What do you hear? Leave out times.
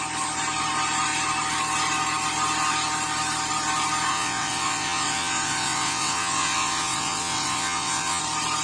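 Kubota 2441 compact diesel tractor running with an ESS electrostatic orchard sprayer working: a steady mechanical whine from engine and sprayer blower over a constant rush of air.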